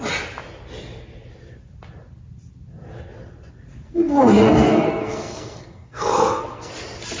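A man breathing hard from the strain of pull-ups, with a loud, strained groan falling in pitch about three and a half seconds in, followed by two heavy exhales.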